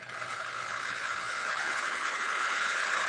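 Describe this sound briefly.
HO-scale Mantua Tyco Santa Fe diesel model locomotive running along the track, its small electric motor and wheels whirring steadily on the rails.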